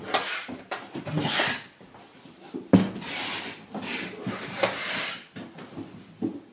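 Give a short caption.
Metal fold-out legs of a folding desk being swung open by hand: repeated scraping and sliding of the steel brackets against the board.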